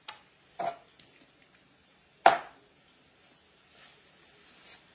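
Paint bottle set down on a cutting mat with a sharp knock, followed by a few more knocks and light taps as small items are handled on the bench; the loudest knocks come at the start and about two and a half seconds in.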